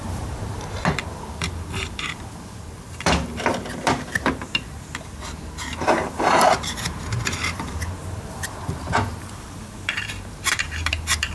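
Screwdriver tip clicking and scraping inside the cast kicker cover of a Harley-Davidson 4-speed transmission as a new O-ring is pushed down into the kicker-shaft bore between the two bushings. Scattered light taps, with one sharper knock about two and a half seconds in, a brief rub a little past halfway, and a run of small clicks near the end.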